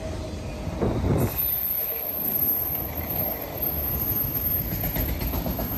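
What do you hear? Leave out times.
Freight train of autorack cars rolling past close by: a steady rumble of steel wheels on rail with clickety-clack over the joints.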